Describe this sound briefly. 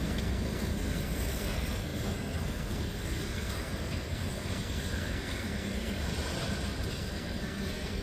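Norfolk Southern freight train rolling past: a steady, loud rumble of the cars with wheels clicking over the rail joints and a faint wheel squeal.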